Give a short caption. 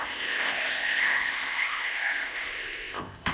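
Pleated fabric blind being slid along its guide cords by hand.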